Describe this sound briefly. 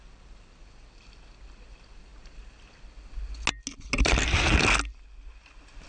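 Canoe running a fast, narrow river channel: steady rush and slosh of water along the hull.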